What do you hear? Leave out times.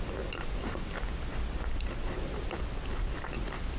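A person chewing chocolate snacks close to the microphone, with irregular wet mouth clicks and smacks.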